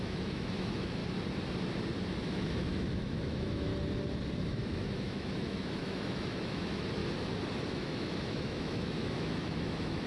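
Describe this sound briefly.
Steady rush of wind with the drone of a Suzuki GSX-S750's inline-four engine holding a constant speed, which the rider says is running great.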